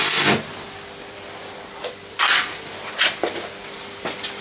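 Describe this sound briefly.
Electric arc welding on a steel bar.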